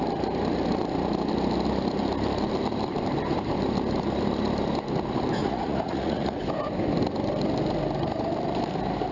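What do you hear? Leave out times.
Go-kart's small engine running hard, its pitch dipping and rising again several times as it slows for corners and speeds up out of them. It is heard loud and close, over a constant rushing noise.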